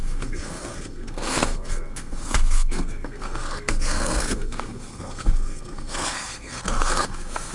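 Cardboard shipping case being handled and its packing tape slit with a blade: scraping, rubbing and tearing of tape and cardboard, with a few knocks of the box against the table.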